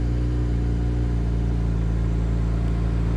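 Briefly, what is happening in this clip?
2009 BMW 135i's twin-turbo inline-six just after being started.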